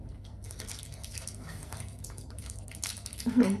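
Crinkling of a chocolate bar's wrapper as it is handled and opened: a run of small, irregular crackles and rustles that starts about half a second in and eases off near the end.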